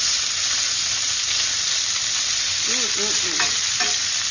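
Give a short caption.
Bacon strips sizzling steadily in a stainless steel skillet. Metal tongs click a few times against the pan as the strips are turned.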